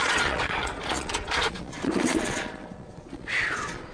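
Kickstarting a high-compression motorcycle engine: several sharp kicks, each turning the engine over with a cough, but it almost catches and does not start.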